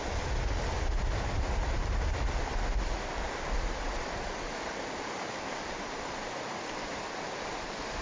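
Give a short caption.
Waterfall rapids: whitewater rushing over boulders, a steady, even noise.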